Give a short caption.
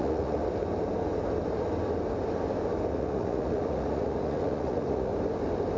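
CSA PS28 Cruiser's Rotax 912 flat-four engine and propeller running steadily in cruise flight, heard inside the cockpit as an even drone with airflow noise.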